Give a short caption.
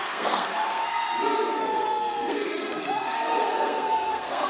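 Fight crowd cheering and shouting, a dense mass of overlapping voices throughout.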